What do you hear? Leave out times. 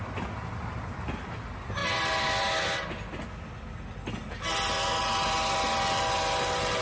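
Train horn sounding three blasts.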